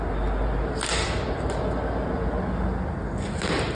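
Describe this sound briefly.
Handheld electric heat gun running with a steady whine as it warms vinyl wrap film.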